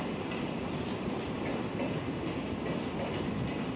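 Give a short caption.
LHB air-conditioned coaches of a Duronto express running through a station without stopping: a steady rolling rumble of wheels on rail.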